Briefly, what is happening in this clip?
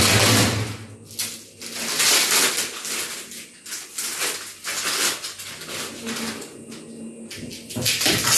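Plastic wrapping film crinkling and tearing as it is cut and stripped off a new plastic wheeled trash bin. Irregular bursts of rustling are mixed with hollow knocks from the bin's plastic lid and body.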